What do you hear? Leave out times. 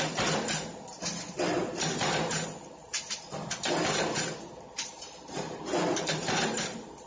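Mechanical punch press stamping butt-hinge parts from a steel strip: repeated, unevenly spaced metal clanks and clatter as the strip is fed through, over a steady low machine hum.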